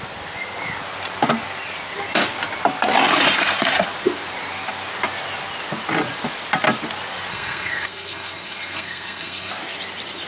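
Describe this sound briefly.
Metal clinks and knocks as a stainless-steel samovar is handled, its lid opened and closed and the top crown piece set in place, scattered irregularly.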